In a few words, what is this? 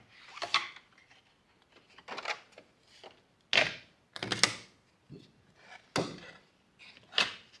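oil pastel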